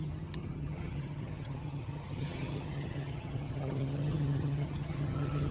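Road vehicle engine running close by: a steady low hum that gets a little louder in the second half.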